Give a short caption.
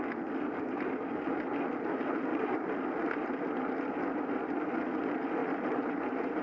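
Steady rushing wind and road noise on a GoPro riding along on a moving bicycle.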